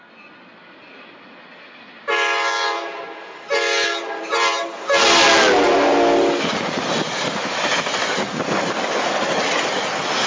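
Commuter train's air horn sounding four blasts as it approaches, the last one long and dropping in pitch as the train reaches the platform, then the loud rush and clickety-clack of the bilevel passenger cars speeding past.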